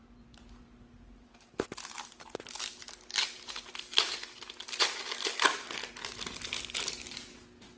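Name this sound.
card pack wrapper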